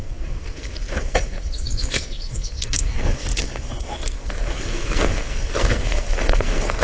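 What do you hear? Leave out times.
Hikers' footsteps on a dirt mountain trail, irregular steps and scuffs.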